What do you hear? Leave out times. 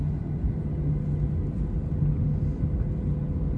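Boeing 737-900 cabin noise while taxiing, its CFM56-7B engines at idle.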